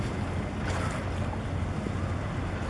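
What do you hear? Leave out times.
Wind buffeting the microphone over a steady low rumble.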